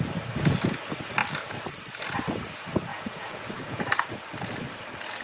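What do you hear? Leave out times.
Hand socket ratchet tightening a bolt through pine timber, its pawl clicking in repeated short runs as the handle is swung back and forth.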